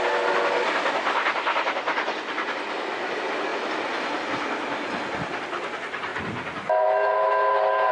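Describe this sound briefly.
Steam locomotive 3801 working past at speed with its train.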